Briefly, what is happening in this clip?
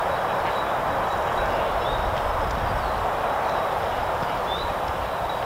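Steady outdoor ambient hiss.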